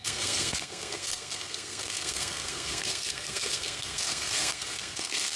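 Hiking boots (LOWA Renegade GTX Mid) stepping through dry leaf litter and twigs on a forest floor, the leaves rustling and crackling with sharp snaps under each step.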